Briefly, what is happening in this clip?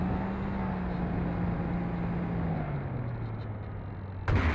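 Onboard sound of an E-flite Turbo Timber's brushless electric motor and propeller whining under a rush of wind, its pitch stepping up and down with throttle changes.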